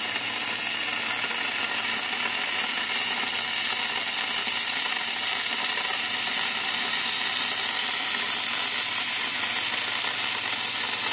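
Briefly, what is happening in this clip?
20 kW IPG fiber laser cutting 50 mm mild steel with oxygen assist gas: a steady, loud hiss of the oxygen jet burning through the thick plate.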